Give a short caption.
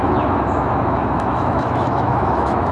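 Steady outdoor background noise, like a distant hum of traffic.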